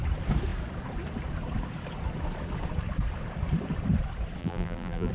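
Water splashing and a wet fine-mesh fishing net rustling as it is hauled in by hand, over a low wind rumble on the microphone.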